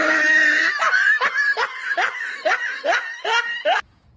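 A person laughing in a run of short pulses, about two or three a second, that stops suddenly near the end.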